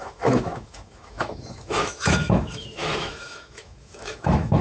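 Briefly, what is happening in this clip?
Rusty transmission brake drum on a Land Rover Series gearbox being rocked and turned by hand, giving irregular metallic clunks and scrapes as it shifts on its shaft. The drum is stuck and not yet coming off.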